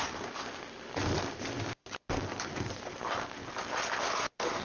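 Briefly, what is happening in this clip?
Irregular scuffs, knocks and rustles of people and a baby moving about on a hard floor, with the sound cutting out completely for a moment several times.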